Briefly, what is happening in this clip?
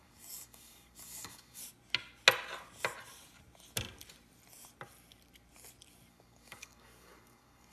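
A toddler's metal spoon knocking and scraping on a wooden high-chair tray: irregular taps.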